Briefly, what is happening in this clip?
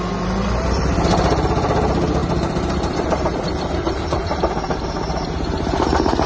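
Case 1107 single-drum soil compactor's diesel engine running as the machine drives on its repaired hydraulic pump and drive motor.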